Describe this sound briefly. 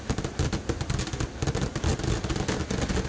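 A Kerala vedikkettu fireworks barrage: firecrackers and aerial shells exploding in a dense, unbroken roll of bangs over a deep rumble.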